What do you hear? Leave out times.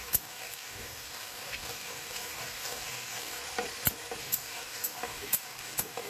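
Ground spice paste frying in hot oil in a pan, sizzling steadily while it cooks down and thickens. Irregular sharp clicks and taps of stirring against the pan come in clusters.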